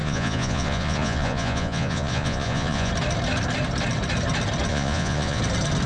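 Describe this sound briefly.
Yacht anchor windlass paying out anchor chain: a steady mechanical rumble that runs evenly throughout.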